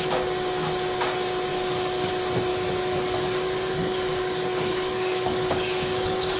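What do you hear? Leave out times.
Vacuum cleaner running steadily with a constant whine, its nozzle scraping and rubbing against the inside of a clothes dryer's front opening as it sucks up lint and debris.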